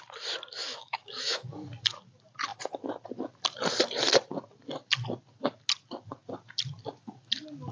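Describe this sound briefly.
A person eating close to the microphone.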